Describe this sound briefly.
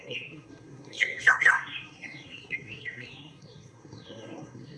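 Caged black-naped oriole (Sumbawa kepodang) calling busily.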